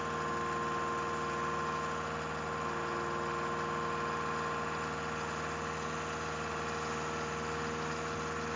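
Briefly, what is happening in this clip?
ASV RT-120 Forestry compact track loader's diesel engine running steadily, with a hydraulic whine that changes as the lift arms with the Fecon mulcher head are raised and lowered.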